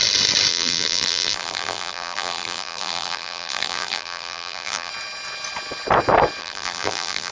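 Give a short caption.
Arc welding on the cracked sump.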